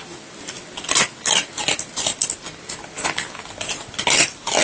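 A Jack Russell terrier crunching dry kibble: scattered, irregular crisp crunches, the loudest near the end.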